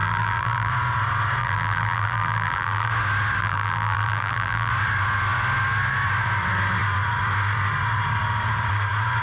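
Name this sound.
race car engine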